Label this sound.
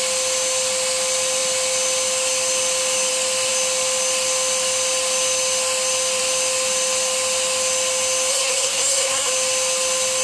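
vacuum cleaner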